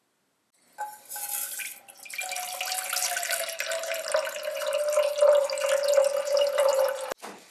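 Water poured from a bottle into an enamel saucepan: a steady splashing stream with a ringing tone that slowly falls in pitch and grows louder. It starts about half a second in and cuts off suddenly near the end.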